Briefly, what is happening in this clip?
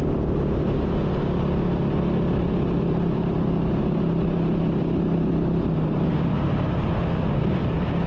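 Kawasaki KFX450R quad's single-cylinder four-stroke engine running as it is ridden, mostly steady at low revs.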